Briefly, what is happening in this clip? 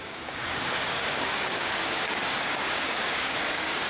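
Chicken pieces sizzling in oil in a hot wok.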